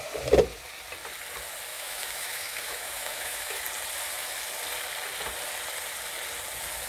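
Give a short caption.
Mixed vegetables sizzling steadily as they fry in mustard oil in a nonstick kadai, stirred now and then with a wooden spatula.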